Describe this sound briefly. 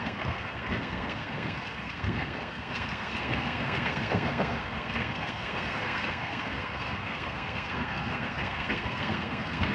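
Train running at speed, heard from inside the coach: a steady rumble with continuous clatter of the wheels on the rails.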